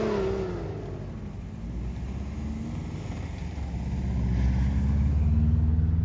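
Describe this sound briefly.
Lotus Exige 410's supercharged V6 accelerating hard on track.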